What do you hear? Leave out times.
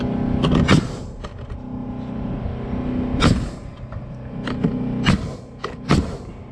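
Pneumatic stick framing nailer shooting nails into the lumber of a doubled wall top plate.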